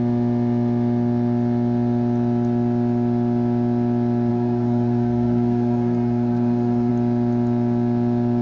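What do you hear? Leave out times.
Steady electrical hum of medium-voltage substation equipment: one low tone with a stack of evenly spaced overtones, typical of mains hum from energised switchgear and transformer.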